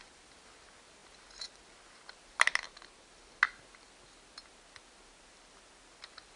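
A few light metallic clicks and taps from a nut and washer on a bolt fitted as a makeshift battery terminal post, handled and turned by fingers; the sharpest come about two and a half and three and a half seconds in.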